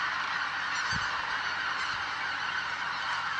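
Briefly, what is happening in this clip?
A huge flock of geese and cranes in flight calling all at once: a dense, unbroken din of honking that holds steady throughout.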